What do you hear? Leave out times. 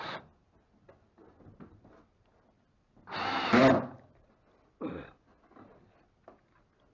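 Cordless drill-driver running in short bursts, driving screws through a plywood deck piece.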